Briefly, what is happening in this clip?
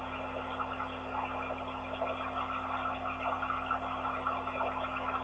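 Muffled, even noise of a touchless car wash played back through a small phone speaker, thin and boxy, with a steady electrical hum underneath.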